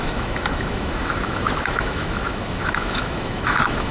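A few short, sharp little splashes and clicks about a second apart, the last a quick cluster near the end, from a small hooked wild brown trout being brought in at the surface.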